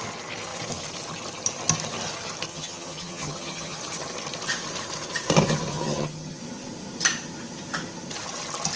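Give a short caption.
Chicken pieces boiling in water in a frying pan, a steady bubbling hiss. Several short clinks and scrapes of a metal spoon on the pan come through it.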